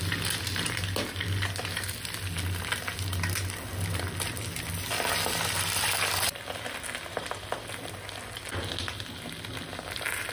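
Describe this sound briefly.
Utensils clicking and knocking against a bowl and pan.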